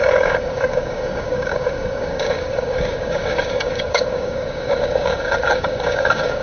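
Hammerhead Resort 30-inch battery pool vacuum running with a steady motor hum, water swishing in swells as it is worked along the pool floor, and one sharp click about four seconds in.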